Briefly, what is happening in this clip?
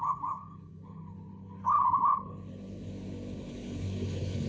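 Zebra dove (perkutut), a contest-champion bird, cooing: about eight short rolling coo phrases, the first two longer.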